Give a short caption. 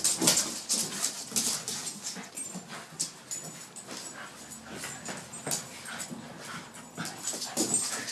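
A Cavachon and a Yorkshire terrier playing together, with scuffling and quick clicks of paws on a laminate floor.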